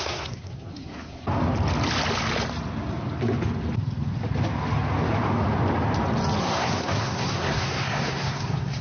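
A stream of water pouring and splashing onto eels in a plastic basin. It pauses briefly about half a second in, then runs steadily, with a single knock about three and a half seconds in.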